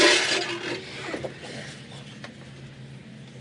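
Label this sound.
heater unit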